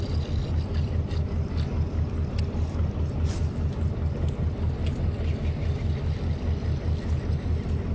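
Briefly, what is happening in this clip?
A wooden river boat's engine running steadily at low speed: a constant low, fast-pulsing throb.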